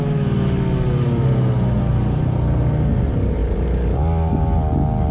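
Cheap mini dirt bike's small two-stroke engine under way: its pitch falls as the throttle is let off just after the start, then rises again as it revs back up about four seconds in, with wind and road noise underneath.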